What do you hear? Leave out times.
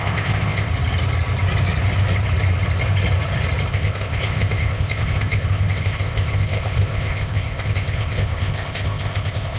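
Chevrolet big-block 454 V8, bored .060 over with forged pistons and a hydraulic roller cam, running steadily at idle on an engine run stand. It exhausts through open headers and straight pipes with no mufflers.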